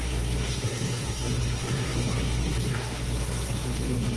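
Squid and sliced pork sizzling on a hot tabletop griddle, a steady hiss over a constant low hum.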